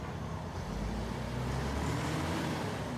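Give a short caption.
Caterpillar D6N crawler dozer's diesel engine running, its pitch rising and falling as the machine moves and turns.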